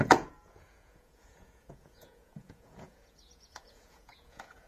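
A single heavy axe blow into a log on a chopping block about a quarter second in: a sharp crack with a brief ring. It is followed by a few quieter knocks as the wood is handled, with birds chirping.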